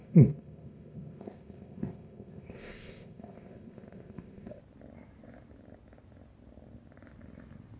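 Kitten purring faintly while it wrestles a hand, with one short, loud sound falling in pitch about half a second in.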